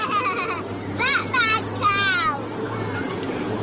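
Miniature train's small engine running with a steady hum, with a young child's high-pitched squeals over it in the first second and again from about one to two and a half seconds in.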